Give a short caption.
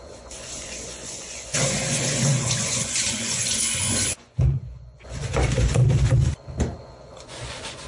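Water from a handheld shower head spraying onto a small dog's wet coat during a bath, heard in several short cut-together clips.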